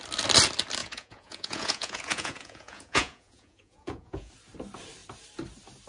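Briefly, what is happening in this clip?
Household items being handled and put into a wooden nightstand drawer: rustling plastic packaging and light knocks on wood, loud and irregular.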